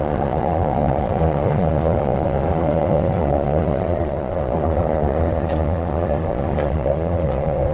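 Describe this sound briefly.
Inside an electric commuter train.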